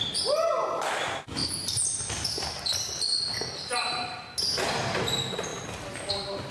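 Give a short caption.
Basketball game on a hardwood gym floor: a ball bouncing on the boards as it is dribbled, sneakers squeaking in short high chirps, and players calling out, all echoing in a large gym.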